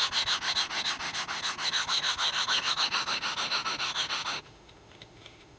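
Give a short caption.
Hand-sharpening an axe.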